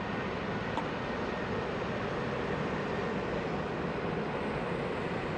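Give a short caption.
Airbus A330 jet engines running at taxi idle: a steady jet hum with a faint steady whine.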